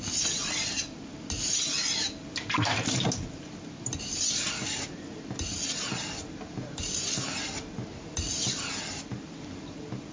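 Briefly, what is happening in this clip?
Carbon-steel (aogami) kitchen knife blade pushed and pulled across a soaked King 1000 whetstone: a series of separate wet, gritty scraping strokes with short pauses between them. This is a short set of a few strokes per side, counted down to refine the edge.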